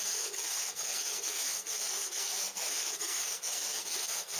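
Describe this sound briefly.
Long toothed hand saw cutting into a block of soft Bath stone (limestone), a steady gritty rasp in back-and-forth strokes.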